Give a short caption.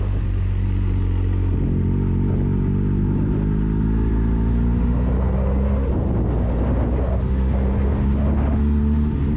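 Benelli TNT 300 motorcycle's 300 cc parallel-twin engine through its stock exhaust, on the move: the engine note climbs and falls repeatedly as the bike accelerates and slows.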